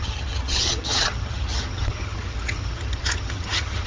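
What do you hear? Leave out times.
Fresh vayana leaves crackling and rustling as they are folded by hand around sticky rice dough and pinned with a leaf stem, with many sharp clicks and scrapes.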